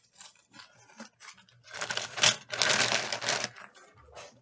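Objects being handled and moved about. Scattered clicks and taps, then a dense rustling clatter from about two seconds in that lasts about a second and a half.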